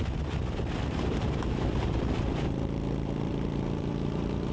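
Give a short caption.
Motorcycle engine running while riding along a road, with wind noise on the microphone.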